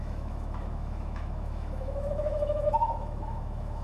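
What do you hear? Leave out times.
Small hand-held vessel flute blown into cupped hands, playing a few soft, pure hooting notes, some held and sliding upward.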